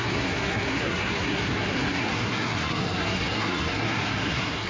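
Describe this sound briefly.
Steady bus terminal noise.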